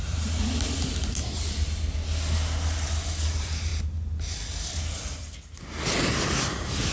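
Fingernails scratching and rubbing across the surface of a cardboard shipping box and its packing tape, with a few sharp taps, over a steady low hum.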